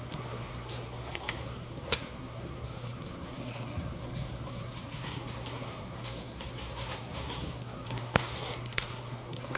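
Felt-tip whiteboard marker squeaking and scratching across a whiteboard in short strokes as letters are written, with a few sharp clicks of the pen, over a steady low room hum.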